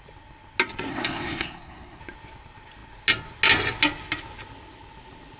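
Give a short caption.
A ladle stirring chicken stock for pulao in a metal pot: a series of separate swishing strokes through the liquid, with sharp clinks of the ladle against the pot, several of them in quick succession later on.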